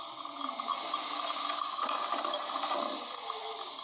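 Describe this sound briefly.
Coffee machine running.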